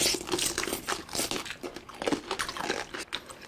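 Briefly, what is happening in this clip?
Close-up crunching and chewing of crispy deep-fried pork belly (bagnet), with dense, irregular crackling bites and wet chewing throughout.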